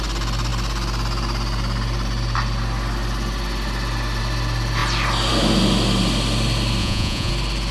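Motorised moving-head stage lights whirring as they pan and tilt, over a steady electrical hum. A falling whine comes about two-thirds of the way through, with short sharp sounds about two and a half seconds in and near the end.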